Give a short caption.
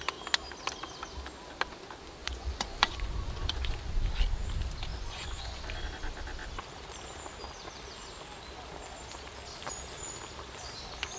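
Scattered clinks of a metal ladle and spoon against a metal wok and its metal lid.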